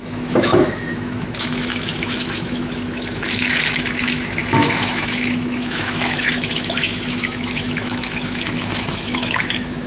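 Water being poured into a wok packed with palm-leaf-wrapped ketupat palas, splashing and trickling unevenly as the wok fills for boiling. A short knock about half a second in; faint overall.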